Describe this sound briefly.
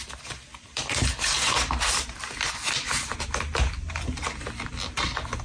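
Paper bills and cash envelopes being handled.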